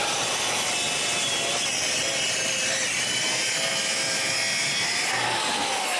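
Festool plunge-cut track saw running on its guide rail and crosscutting the end of a thick solid cherry tabletop, a steady whining cut. Near the end the motor's pitch drops slightly.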